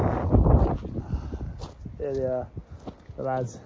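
Wind buffeting the camera microphone for about the first second, followed by a man's voice speaking two short phrases.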